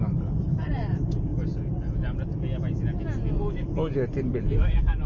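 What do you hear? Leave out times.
Steady low road and engine rumble inside a moving car's cabin, with bits of talking over it.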